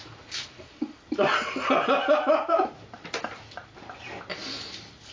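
A man laughing for about a second and a half, starting nearly one and a half seconds in, amid scattered short clicks and rustles of hard taco shells and paper wrappers being handled and eaten.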